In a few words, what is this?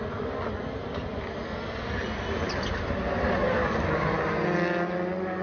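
race car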